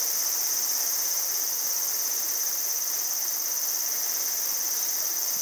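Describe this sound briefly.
Steady high-pitched chorus of summer insects over the even rush of a shallow mountain river running over stones.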